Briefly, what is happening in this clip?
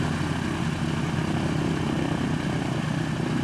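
Douglas C-47's twin Pratt & Whitney R-1830 radial engines running as the plane taxis, their propellers turning.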